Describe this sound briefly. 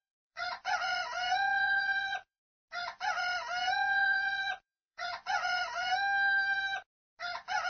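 A rooster's cock-a-doodle-doo crow looped as a phone ringtone.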